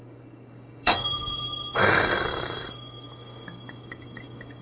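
A Korean brassware (yugi) cup struck once about a second in, ringing on with a clear bell-like tone for several seconds, then a short splash of soju poured into it.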